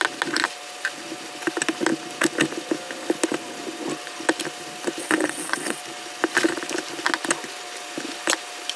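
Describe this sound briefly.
Irregular light clicks and taps of a fillet knife against a wooden cutting board as a raw deer heart is trimmed and sliced, over a faint steady hum.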